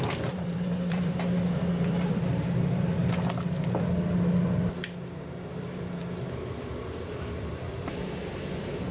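Commercial kitchen noise from a gas-fired stove under a large pot of boiling water: a steady rush with a low hum that drops away suddenly about four and a half seconds in, and scattered knocks and splashes as meat goes into the water.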